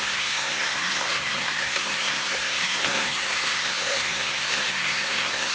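Chopped cabbage and ground meat sizzling in a frying pan over high heat, a steady hiss, as the heap is turned over with long wooden cooking chopsticks.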